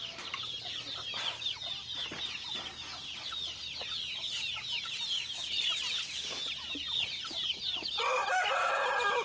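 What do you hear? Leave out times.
A flock of chickens clucking and cheeping.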